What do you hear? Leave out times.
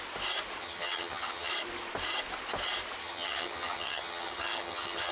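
Wood being turned by hand on a pole lathe.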